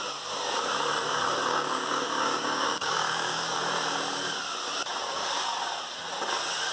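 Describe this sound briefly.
Bosch jigsaw with a T118A metal-cutting blade sawing through a car tyre's rubber and steel belt, the motor running loudly and steadily.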